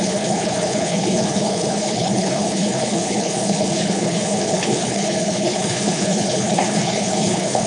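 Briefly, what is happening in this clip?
Steady hum of an electric fan motor, unchanging throughout, with a few faint taps of a wooden spoon against a cooking pot.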